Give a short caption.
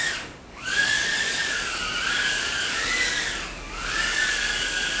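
Furibee F36 micro quadcopter's motors and propellers whining in flight, the pitch rising and falling with the throttle.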